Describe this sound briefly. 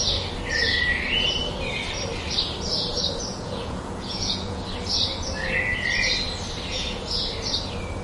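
Birds chirping.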